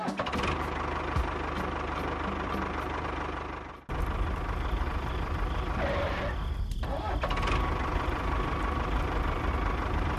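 Tractor engine running steadily; about three and a half seconds in, after a brief dip, a deeper low rumble comes in and continues to the end.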